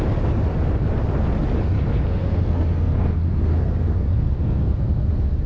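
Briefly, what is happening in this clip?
Wind buffeting a roof-mounted camera microphone on a moving Ford F-series pickup truck, over the truck's steady low engine drone as it cruises at low speed.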